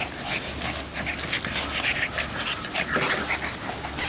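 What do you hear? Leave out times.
Boston terrier–English bulldog cross puppies play-fighting: scattered short snorts, grunts and scuffles.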